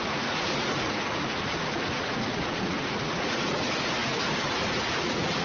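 Heavy hail pelting down on a swimming pool, paving and garden plants: a loud, dense, unbroken roar.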